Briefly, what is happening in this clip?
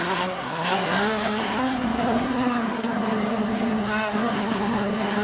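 Hubsan H109S X4 Pro quadcopter's motors and propellers whining steadily in flight, heard up close from its onboard camera.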